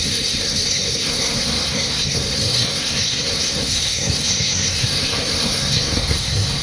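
Flies buzzing around dead mice, steady and fairly faint, over a constant high insect hiss.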